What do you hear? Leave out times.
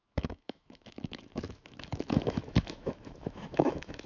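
Packing tape being slit and torn off a cardboard parcel with a small knife, with rustling and crinkling of the cardboard and plastic wrap.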